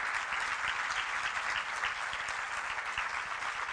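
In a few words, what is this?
applause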